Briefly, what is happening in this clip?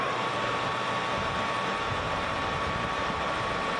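Metal lathe switched on and running steadily with its chuck spinning: a loud, even mechanical running noise with a steady high tone from the drive.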